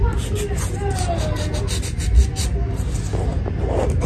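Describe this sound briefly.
A 100/180-grit nail file rubbed over natural fingernails in short, quick strokes, buffing off the shine.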